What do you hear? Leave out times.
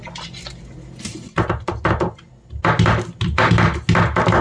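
Paracord lanyard being pulled through its sliding knots and the Kydex sheath's eyelets to adjust its length, giving quick rubbing, knocking strokes.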